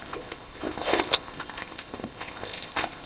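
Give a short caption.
Water lapping and dripping along the hull of a Pouch RZ 85-3 folding kayak, broken by irregular light knocks and clicks.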